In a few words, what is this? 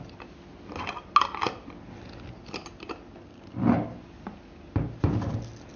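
glass jar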